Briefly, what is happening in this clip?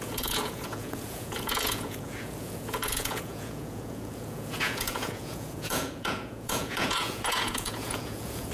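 Metal tool clicks and clinks as a socket and torque wrench tighten the ball-joint nuts to 73 ft-lb on the front lower control arm. The sharp clicks come irregularly, some in quick little runs.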